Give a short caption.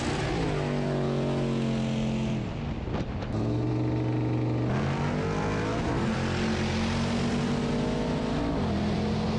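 Corvette C7 Stingray's V8, with headers and a manual gearbox, accelerating hard. The revs climb and drop at several upshifts, hold steady through a stretch of cruising.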